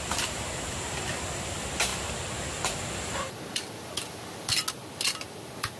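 A series of sharp, irregular clicks and taps, coming closer together in the second half, over a steady hiss that drops away about three and a half seconds in.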